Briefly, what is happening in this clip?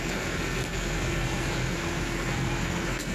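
Steady low motor-like rumble that grows slowly louder, with faint voices in the background and a few sharp knocks.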